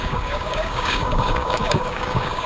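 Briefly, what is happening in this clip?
Giant Trance full-suspension mountain bike climbing over rock and dirt, its tyres and frame giving many short knocks and rattles, while wind buffets the bike-mounted camera's microphone in low rumbling gusts. A faint steady whine runs underneath.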